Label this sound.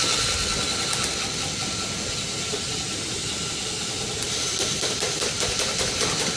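chain lift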